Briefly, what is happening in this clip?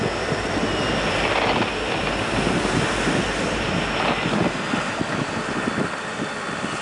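Steady diesel running of a work train's rail-mounted tie crane as it travels along the cars handling ties, with a few knocks and clanks.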